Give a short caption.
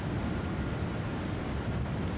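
Steady outdoor rumble of distant vehicles with wind on the microphone, and a faint high whine held steady underneath.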